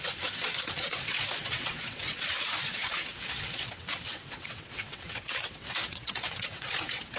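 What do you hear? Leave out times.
Dry grass stalks rustling and crackling as they are pushed and parted by hand, a faint run of many small irregular crackles.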